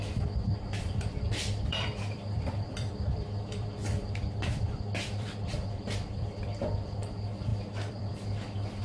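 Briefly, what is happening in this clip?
A metal knife and tongs clinking and scraping against a ceramic plate as cooked eggplant is cut up, with scattered sharp clicks at irregular intervals. A steady low hum runs underneath.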